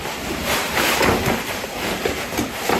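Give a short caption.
Large backpacking pack being hoisted onto the back and settled: fabric and strap rustling with several sharp clicks and knocks.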